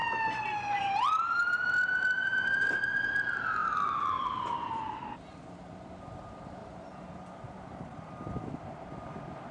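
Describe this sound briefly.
Emergency vehicle siren wailing loudly.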